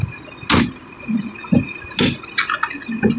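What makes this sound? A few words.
knocks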